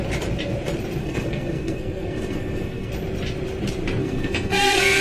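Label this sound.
train horn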